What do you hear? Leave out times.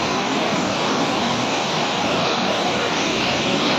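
Steady rushing of water pouring out of a dam's open spillway gates and churning down the river rapids below.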